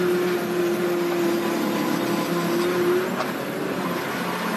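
Case 580 Super R backhoe loader's diesel engine running under load while the backhoe digs. A steady whine runs over the engine and stops about three seconds in, followed by a single short click.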